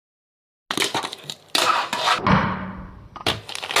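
Fingerboard clacking and knocking on a desktop under the fingers: a few sharp clicks, one loud knock with a brief ring about two seconds in, then more clicks near the end.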